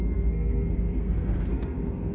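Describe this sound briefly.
Cabin noise of an Airbus A320 taxiing, heard from a seat over the wing: a steady low rumble of the engines at taxi idle with a steady hum, and a few faint clicks.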